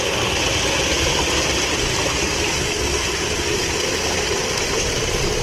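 Steady rushing and splashing of running water from a spring-fed stream, even and unbroken, starting and stopping abruptly.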